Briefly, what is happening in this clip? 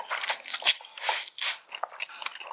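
Close-miked slurping and wet chewing of black bean noodles, in quick irregular bursts.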